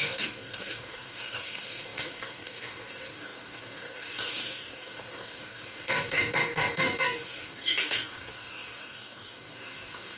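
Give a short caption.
White beans frying in oil and pepper paste in a stainless steel pot, a steady sizzle, while a spoon stirs and scrapes through them with irregular clicks against the pot.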